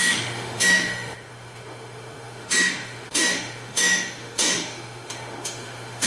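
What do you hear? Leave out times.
Hand hammer striking red-hot steel bar on an anvil, each blow with a bright metallic ring. The blows come in irregular runs of a few strikes with short pauses between, as the split legs are forged and bent. A steady low hum runs underneath.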